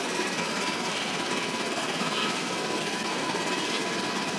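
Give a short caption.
UH-60 Black Hawk helicopter running on the ground with its main rotor turning: a steady, loud turbine and rotor roar with a constant high whine.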